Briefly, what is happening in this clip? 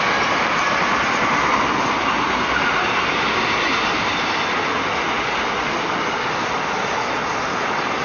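Container freight train's wagons rolling past: a loud, steady rush of steel wheels on rail.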